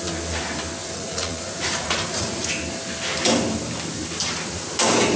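Two sharp knocks, about three and four and a half seconds in, the second the louder, with a few lighter clicks, over a faint steady hum.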